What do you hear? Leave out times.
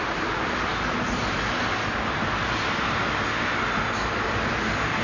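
Steady outdoor background rumble of road traffic, with no bangs or launches.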